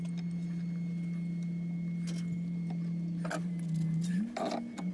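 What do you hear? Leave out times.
Steel bar clamps clinking and clicking at irregular moments as they are set along a freshly glued fretboard and tightened onto the neck blank.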